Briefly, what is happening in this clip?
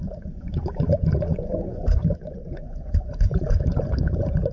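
Underwater sound of a scuba diver working the bottom.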